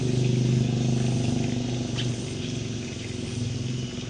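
An engine hums steadily at an even pitch, then fades away about four seconds in.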